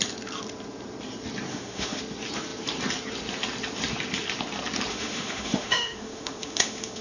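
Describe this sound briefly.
Silicone spatula working butter and sugar in a glass mixing bowl: soft squishing strokes with irregular clinks and scrapes against the glass, over a faint steady hum.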